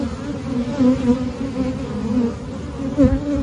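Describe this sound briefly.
Honeybees buzzing in a steady, wavering hum over the top bars of an open hive.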